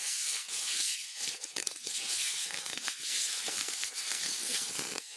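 Pieces of styrofoam (expanded polystyrene) rubbed against each other: a continuous scratchy rubbing made of many short, irregular strokes, briefly quieter near the end.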